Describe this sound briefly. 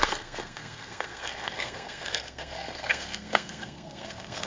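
Light rustling and crinkling of paper and thin card as a small folded card gift box is handled and opened by hand, with scattered soft clicks.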